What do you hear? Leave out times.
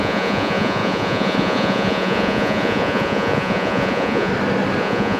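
ÖBB Cityjet electric multiple unit standing at the platform, its converter and cooling fans running with an even hum and hiss and a few steady tones.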